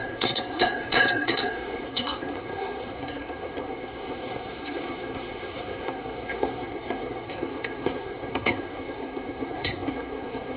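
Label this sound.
spoon and bowl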